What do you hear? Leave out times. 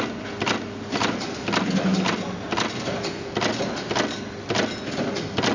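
Electric wire-terminal crimping machine working in quick succession.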